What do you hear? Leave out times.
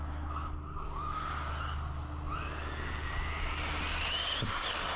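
1/14-scale RC desert buggy on a 3S LiPo running at speed: its motor whines, the pitch rising and falling with the throttle. The whine fades away.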